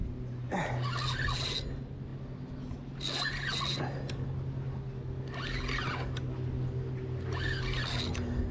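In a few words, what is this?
fishing reel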